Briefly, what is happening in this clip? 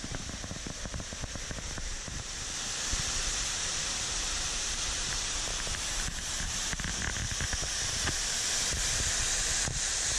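Rushing water with wind buffeting the camera microphone.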